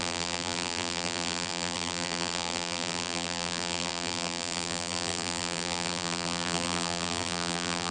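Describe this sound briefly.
A large band sawmill running with a steady, loud drone as its blade cuts through a log section being fed by hand.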